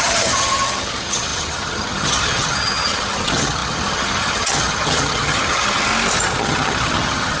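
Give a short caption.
Diesel garbage truck at work.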